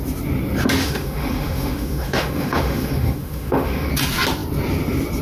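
Hands handling raw quails and sprinkling spice rub in a plastic food container, with about five short, sharp taps and clicks against the container spread through.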